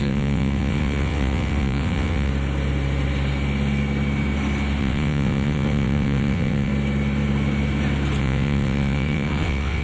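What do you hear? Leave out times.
A car engine revving up and down as it goes by. After a cut, a car engine is heard from inside the cabin: it drops in pitch and settles into a steady low drone that holds on.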